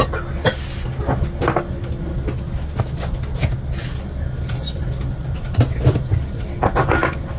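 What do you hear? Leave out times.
Wire balloon whisk beating egg whites by hand in a glass bowl: a fast, continuous rattle of the wires against the glass, in three long runs broken by two short pauses.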